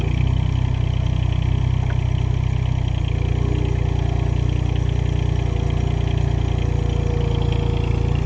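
Mini excavator's diesel engine running steadily as the bucket digs into the soil, with a fainter higher hum that comes in about three seconds in and fades near the end.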